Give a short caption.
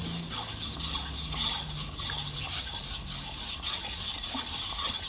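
Steel blade of a single-bevel Japanese kitchen knife scraping back and forth on a wet water whetstone in quick repeated strokes, grinding the bevel face.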